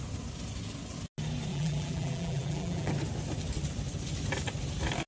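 Street traffic with a vehicle engine running: a steady low hum that is strongest in the first half, over a general rumble. The sound drops out completely twice, briefly.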